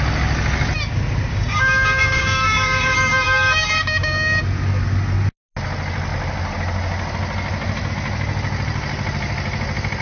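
Vintage tractor engines running as the tractors drive past. About one and a half seconds in, a short tune of tooting, horn-like notes sounds for a couple of seconds. The audio cuts out abruptly near the middle, and another tractor engine runs on after the cut.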